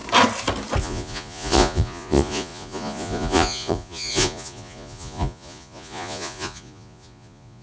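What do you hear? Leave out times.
Cardboard box flaps being pulled open and handled, scraping and rustling.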